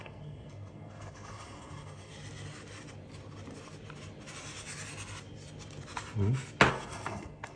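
Crossbow buttstock tube rubbing and scraping against the polymer body as it is turned by hand to find the start of the thread. A single sharp knock comes about six and a half seconds in.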